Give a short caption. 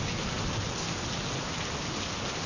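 Steady heavy rain with low rolls of thunder.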